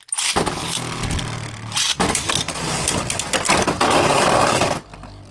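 Beyblade Burst tops spinning in a plastic stadium. About half a second in they are launched, and a loud grinding whir follows, with repeated sharp clacks as the tops collide. The noise dies away suddenly about four and a half seconds in, as the battle ends.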